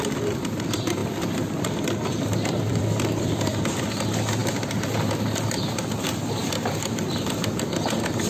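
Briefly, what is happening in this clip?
Shopping cart being pushed over a tiled supermarket floor.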